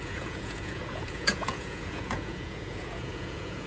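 A metal spoon stirring thick pepper sauce in a pot, with a few light clinks of the spoon against the pot, the sharpest about one and a half seconds in, over a steady low background hum.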